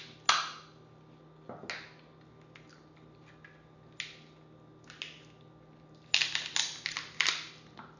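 King crab leg shell being snipped with kitchen scissors and broken open by hand: a run of sharp cracks and crunches, with the loudest cluster coming about six to seven and a half seconds in.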